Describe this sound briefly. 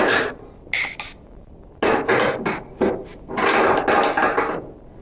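A wrench turning threaded stainless steel pipe fittings tight.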